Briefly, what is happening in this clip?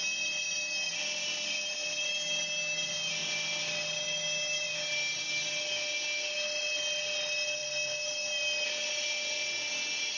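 Laguna Swift CNC router's spindle whining steadily while its bit carves lettering into half-inch plywood, with the dust collector drawing through the hose.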